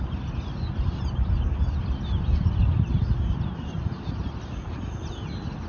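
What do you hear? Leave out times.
Birds chirping faintly and often, over a steady low rumble that swells and fades.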